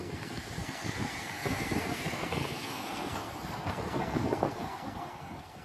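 Sea waves breaking and washing up a pebble beach, with wind buffeting the microphone. The surf hiss swells about a second in, and the sound cuts off abruptly just before the end.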